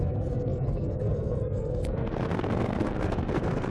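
Loud, continuous rumbling roar of an atomic bomb explosion, heavy in the low end, turning harsher and noisier about one and a half seconds in.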